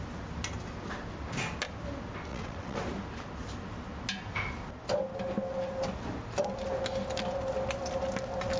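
Commercial spiral dough mixer running, its hook turning and slapping a heavy dough in the steel bowl, with a steady low rumble and scattered clanks and knocks. About halfway through, a steady machine whine sets in and holds.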